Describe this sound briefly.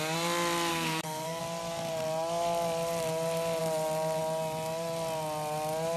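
Small two-stroke engine of a gas string trimmer running at part throttle, its engine speed wavering slowly up and down.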